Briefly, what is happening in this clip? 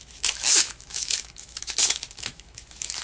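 Crimped foil wrappers of Bowman baseball card packs being torn open and crinkled by hand, in irregular sharp rips and crackles.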